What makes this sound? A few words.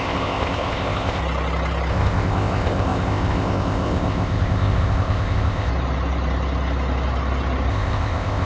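dump truck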